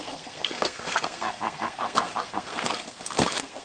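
Chickens clucking and calling, mixed with scattered short scuffs and knocks, the loudest about three and a half seconds in.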